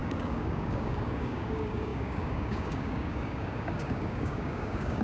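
Steady road-traffic noise, a low even rumble of passing and idling vehicles.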